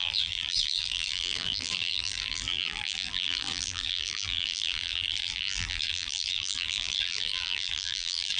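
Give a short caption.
A colony of budgerigars chattering and chirping together without pause, many birds at once. A few sharp knocks stand out now and then.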